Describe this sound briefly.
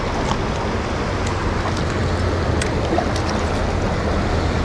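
Steady rushing of a shallow river running over rocks.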